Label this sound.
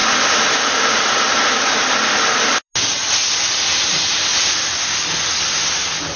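steam locomotive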